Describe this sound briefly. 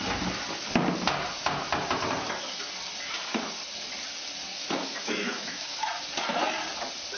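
Objects clattering and knocking as they are handled in a plastic recycling bin on a kitchen counter, over a steady hiss.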